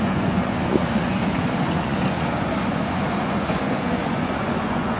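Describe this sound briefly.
Boat engine running steadily as a low drone, mixed with wind on the microphone.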